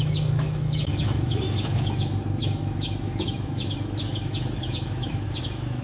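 A small bird chirping over and over, short high chirps several times a second, over a steady low hum, with a few brief rustles of plastic bags being handled.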